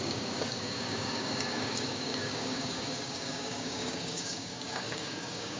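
Steady rain falling, with a few light clicks of chopsticks and bowls.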